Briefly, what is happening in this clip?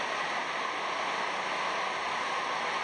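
Steady, loud din of racing karts' 6.5 PS engines running around an indoor kart track, blurred into an even roar with no single engine standing out.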